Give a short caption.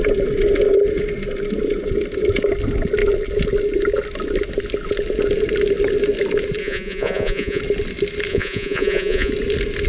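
Underwater sound through a snorkeler's camera: water swishing and gurgling around the microphone, with many scattered small clicks and crackles.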